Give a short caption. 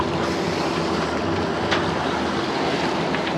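Wind and water rushing past a sailing yacht under way.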